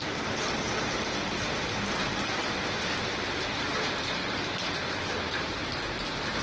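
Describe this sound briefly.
Steady rain falling: a continuous hiss with many small drop ticks, growing slightly softer as it goes on.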